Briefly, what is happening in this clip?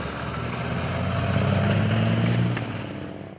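Tracked armoured vehicles, a CV90 infantry fighting vehicle and a Leopard 2 tank, driving past with their diesel engines running in a low drone. The engine note rises and is loudest as one passes close.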